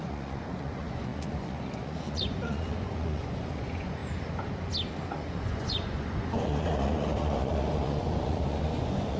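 Outdoor ambience: a steady hum of distant traffic with three or four short, high, falling bird chirps. About two-thirds of the way through, the background changes suddenly to a louder, fuller hum.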